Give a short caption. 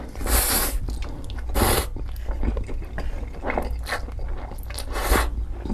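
Close-miked eating of spicy instant noodles: slurping up mouthfuls of noodles and chewing them.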